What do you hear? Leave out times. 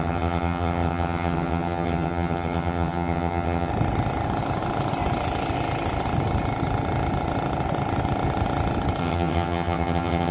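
Motorcycle engine running steadily at cruising speed, with road and wind noise.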